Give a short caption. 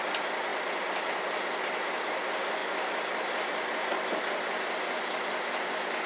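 Heavy truck diesel engine idling steadily.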